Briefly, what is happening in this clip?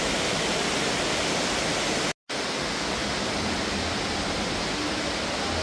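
Steady rush of water echoing through the cave passage, an even, loud hiss with no clear pitch.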